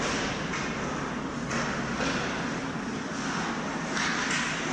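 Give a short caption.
Steady rumbling noise of an indoor ice rink during hockey play, with irregular short hissing scrapes of skate blades on the ice.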